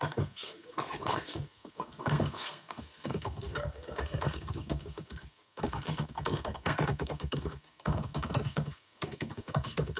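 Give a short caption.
Typing on a computer keyboard: irregular runs of key clicks with a few short pauses.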